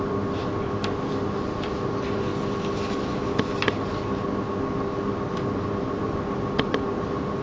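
Steady ventilation hum from a fan or air-conditioning unit, with a few faint light ticks scattered through it.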